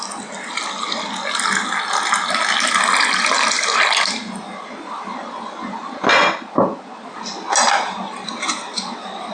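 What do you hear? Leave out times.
Kitchen prep sounds.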